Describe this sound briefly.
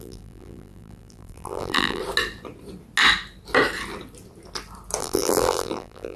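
Close-up eating sounds.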